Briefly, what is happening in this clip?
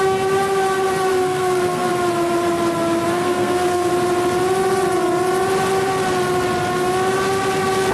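HGLRC 1303.5 4500kv brushless motors and props of a 4-inch long-range FPV quadcopter whining steadily in cruise, picked up by its onboard camera.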